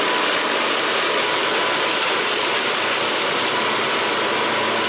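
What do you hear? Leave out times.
Truck-mounted wood chipper running steadily under load, chipping brush and branches fed in by a crane grapple, its engine and cutter making one continuous loud noise.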